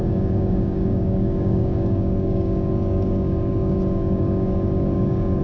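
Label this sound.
jet engine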